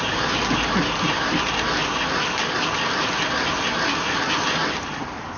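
Garden firework spraying sparks: a steady hiss with occasional faint crackles, dying down about five seconds in.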